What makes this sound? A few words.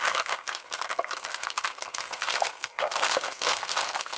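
bubble wrap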